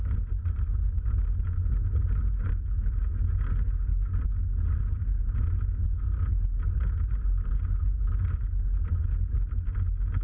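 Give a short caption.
Jabiru light aircraft's piston engine and propeller running steadily while taxiing across grass.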